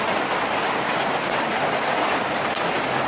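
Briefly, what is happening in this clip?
Steady hissing background noise, much like rain falling.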